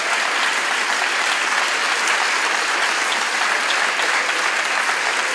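Audience applauding steadily, many hands clapping in a dense, even patter.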